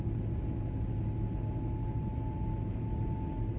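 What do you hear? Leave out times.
Road noise of a vehicle driving at highway speed: a steady drone of tyres and engine with a faint steady hum.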